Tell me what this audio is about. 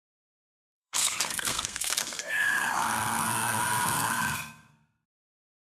Sound effects > Human sounds and actions
TERRIFYING CREATURE FEEDING
crush, eating, horror